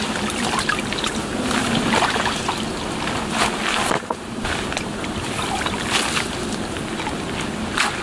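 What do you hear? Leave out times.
Water sloshing and trickling as soggy dock boards are dragged out of shallow lake water, with about three sharp knocks of wood.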